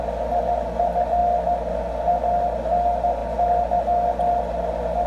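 Morse code from W1AW's code transmission received in CW mode on an ICOM IC-705 and played through its internal speaker. A single tone of about 700 Hz is keyed on and off in dots and dashes over a narrow band of receiver hiss.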